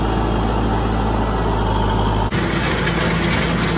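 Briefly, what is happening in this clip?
Kubota MX5100 tractor's turbocharged diesel engine running, first at idle.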